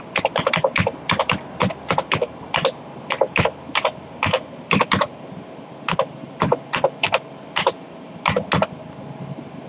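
Keystrokes on a Commodore 128 keyboard, typed in uneven runs of clicks with short pauses between them, as a modem dial command is entered.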